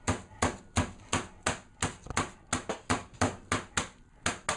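A rolling pin beating a food bag of digestive biscuits flat against a chopping board, crushing them to crumbs: sharp, even smacks about three a second.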